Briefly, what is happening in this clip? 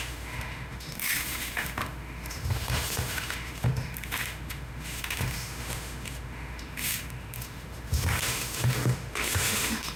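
Hands scooping and packing powdery bath bomb mix (baking soda and citric acid) into a plastic ice cube tray: scattered rustling, scraping and small taps.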